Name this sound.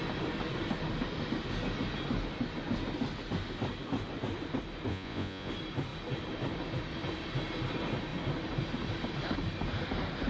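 freight train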